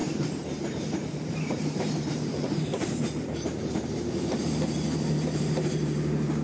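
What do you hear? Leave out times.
Passenger train's coaches rolling past close by, wheels clattering with a continuous heavy rumble.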